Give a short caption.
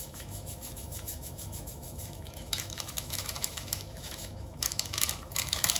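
A metal spoon stirring and scraping cake batter of flour, eggs and mashed banana in a glass bowl, with many small scrapes and clicks.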